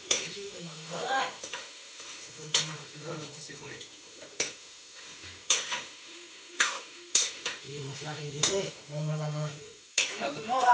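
Metal spoon stirring food frying in a kadai: several sharp clanks and scrapes of the spoon against the metal pan, irregularly spaced, over a light frying sizzle.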